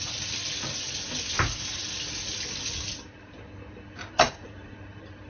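Water running from a kitchen tap, shut off abruptly about three seconds in; a second later, two short sharp knocks, the second one louder.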